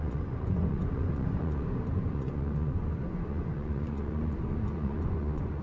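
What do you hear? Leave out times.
Inside the cabin of a 2023 Porsche 718 Cayman GTS 4.0 cruising on the highway: its naturally aspirated 4.0-litre flat-six running at a steady cruise, blended with road noise.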